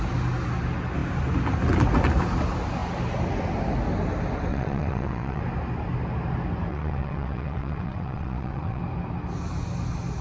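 A car driving over the railroad crossing, its tyres knocking a few times on the rails as it passes about one to two seconds in, over a steady low traffic hum.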